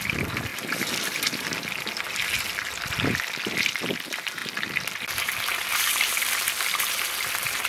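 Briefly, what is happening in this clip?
Rice dumplings frying in shallow oil in a wide black iron pan.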